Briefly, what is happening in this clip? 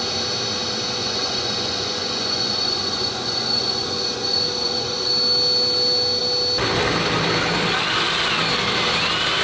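Corded drill with a hole saw cutting rod-holder holes through a boat's fiberglass gunwale.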